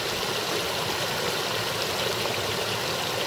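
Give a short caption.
Partly frozen brook splashing steadily over rocks between shelves of ice and snow.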